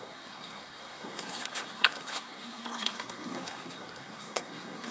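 Light clicks and knocks of plastic food containers being packed into a fabric tote bag, a handful of scattered taps, the sharpest about two seconds in.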